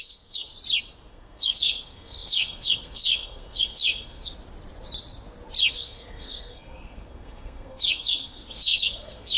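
A small songbird chirping: short downward-sweeping chirps in quick runs of several, with a few pauses between the runs.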